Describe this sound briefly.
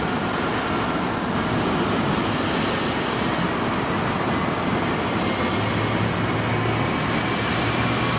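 Jet aircraft noise from a Boeing 777 being pushed back by a tow tug.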